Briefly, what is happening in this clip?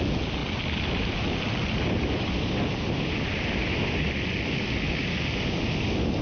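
Strong wind buffeting the microphone, a steady low rumble, over waves breaking and washing up the beach. A higher hiss of surf wash swells and fades several times.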